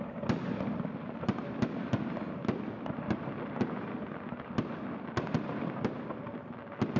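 Aerial fireworks display: a rapid run of shell bursts, sharp bangs about two a second over a continuous rumble and crackle from overlapping explosions.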